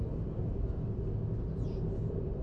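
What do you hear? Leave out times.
Regional train running.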